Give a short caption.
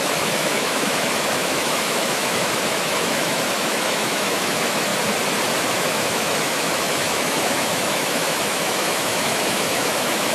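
Swollen, muddy floodwater rushing past in a steady, even roar.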